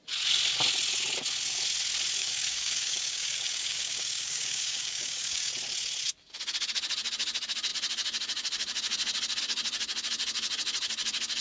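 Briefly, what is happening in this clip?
Sandpaper held against a wooden knife handle with a brass ferrule as the handle spins, making a steady, unbroken scraping hiss with a faint hum beneath it, in long stretches broken by three brief gaps.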